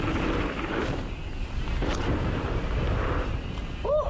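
Wind buffeting the camera microphone and tyres rumbling over a frozen, snow-covered trail as an electric mountain bike descends fast, with a couple of sharp knocks from the bike over bumps. A brief pitched squeal or cry sounds near the end.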